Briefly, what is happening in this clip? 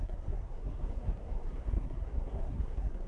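Motorcycle on the move, heard as a steady, heavy low rumble of wind buffeting the microphone with road and engine noise underneath.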